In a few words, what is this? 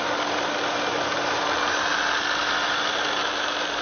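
vacuum cleaner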